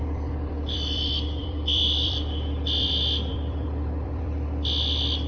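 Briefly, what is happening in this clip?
Building fire alarm sounding the temporal-three evacuation pattern.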